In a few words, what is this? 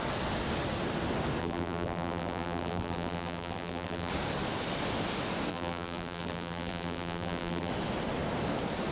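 waterfall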